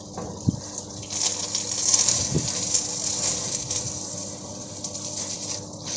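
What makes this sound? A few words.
oil flow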